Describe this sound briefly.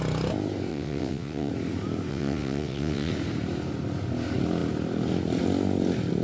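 Dirt bike engines running on a muddy trail.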